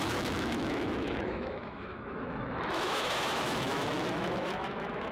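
Jet roar from a Blue Angels F/A-18 Super Hornet's twin turbofans at high power during a low, fast pass. The roar is very loud, eases about two seconds in, then surges again about three seconds in.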